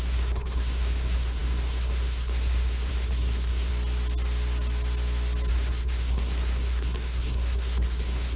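Steady electrical mains hum with a buzz of evenly spaced overtones, over a faint even hiss.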